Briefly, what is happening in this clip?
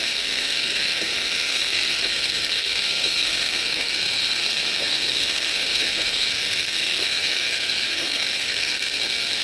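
LEGO Mindstorms NXT servo motors whirring with a high whine as they drive the plastic Technic gears of a crane model's boom.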